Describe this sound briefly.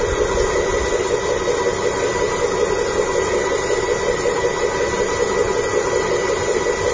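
Radio-controlled 8x8 model tow truck running as its crane boom moves.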